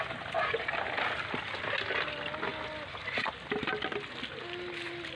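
A few short clicks and knocks, loudest about three seconds in, over faint outdoor background noise, with a faint steady hum starting near the end.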